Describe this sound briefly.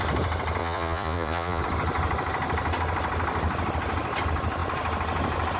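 Farmtrac tractor-mounted borewell drilling rig running, its engine making a steady, strong low hum.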